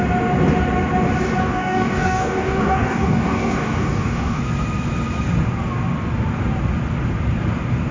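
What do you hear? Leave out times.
Osaka Monorail train running along its elevated beam, heard from inside the car.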